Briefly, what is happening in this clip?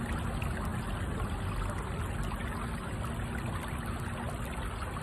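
A stream running over rocks: a steady, even trickle and rush of water.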